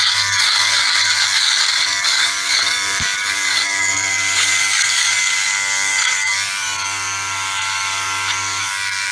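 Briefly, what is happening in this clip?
MANSCAPED Lawn Mower 3.0 battery trimmer buzzing steadily as it runs over beard hair.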